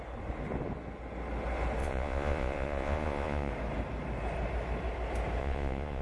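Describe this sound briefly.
Class 57 diesel-electric locomotive with its EMD two-stroke V12 running as it passes at low speed, its wheels knocking over rail joints and pointwork.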